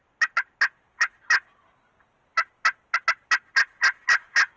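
Hen turkey calls made close by on a hunter's turkey call: two runs of short, sharp notes, about seven and then, after a second's pause, about nine coming quicker.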